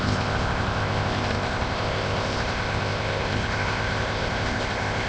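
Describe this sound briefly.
Diesel farm tractor engine running steadily under load while pulling a Case 230 small square baler, with the baler's repeated sharp clacks, getting a little louder as the rig passes close.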